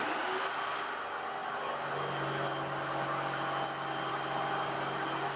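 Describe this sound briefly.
Handheld electric power tool working on the wooden speaker box.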